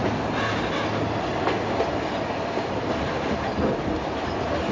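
Passenger train running along the track, heard from on board: a steady rumble and rattle of the carriage with a few sharp clicks of the wheels over the rail joints in the first couple of seconds.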